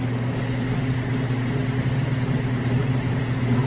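A steady low hum with a faint hiss over it, unchanging throughout: background room tone with no distinct handling sounds.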